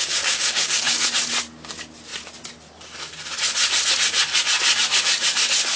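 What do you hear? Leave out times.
Hand sanding on a small engine pump's cylinder head area.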